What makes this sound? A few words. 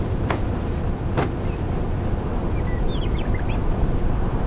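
room ambience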